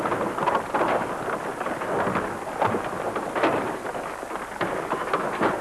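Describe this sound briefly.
Rocks and metal debris rattling and crunching after a vehicle is crushed.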